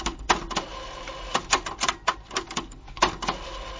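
Pioneer CT-P720WR cassette deck mechanism running with its drive motor whining steadily, while the mode gears and lever click sharply and irregularly, several clicks a second. The mechanism keeps stopping and will not hold fast-forward or rewind.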